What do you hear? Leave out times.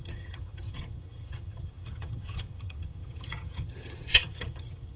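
Light scratching, rubbing and small scattered clicks of fingers and a rubber drive belt against the metal capstan mechanism of a TEAC A-103 cassette deck as the belt is worked into place.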